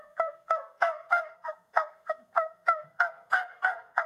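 Turkey diaphragm mouth call with a stretched latex reed, played as a long, even run of hen turkey yelps, about three a second. Each yelp breaks from a higher note down to a lower one.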